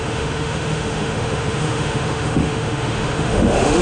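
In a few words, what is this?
engine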